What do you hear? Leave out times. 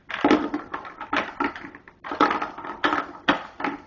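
Dog crunching ice cubes from a bowl: irregular bursts of chewing with short pauses between them.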